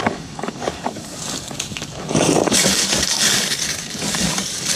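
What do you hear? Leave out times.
Electrical cables being pulled through a corrugated plastic conduit.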